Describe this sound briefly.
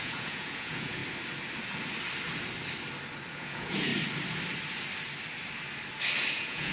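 Automated cable tray welding and handling line running.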